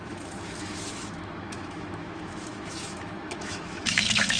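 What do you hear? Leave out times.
Liquid pouring into a pot of kidney beans on the stove, a steady splashing noise.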